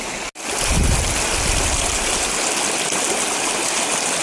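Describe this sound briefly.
Shallow stream rushing and splashing over rocks and stones in a steady wash of water sound.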